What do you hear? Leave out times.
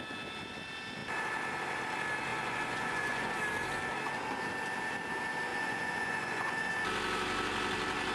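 TAFE tractor's diesel engine running steadily under load as it works a backhoe, with a steady high whine over the engine; the sound shifts abruptly a few times.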